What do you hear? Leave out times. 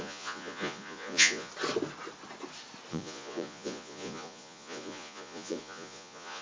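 Two Dalmatians, an adult and a puppy, play-fighting.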